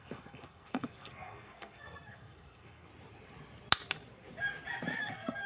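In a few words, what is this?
rooster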